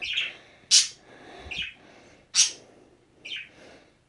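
Budgerigar giving short, harsh chirps while held in the hand: two loud calls about a second and a half apart, with softer calls between them.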